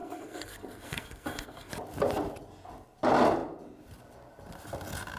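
Handling noise from an MK Diamond tile saw's head assembly being lifted off its post and set down on the frame: metal parts rubbing and scraping, with light knocks. A little past the middle comes one louder knock and scrape lasting about half a second.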